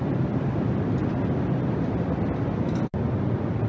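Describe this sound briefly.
Airbus A380 cabin noise in cruise: a steady, loud rush of airflow and engine noise.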